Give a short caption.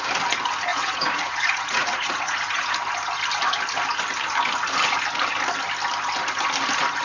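Water from an aquarium filter outlet pouring steadily onto the tank's surface: a constant splashing trickle.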